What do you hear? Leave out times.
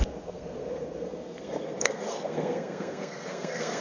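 Wind buffeting the microphone as a heavy, uneven rumble.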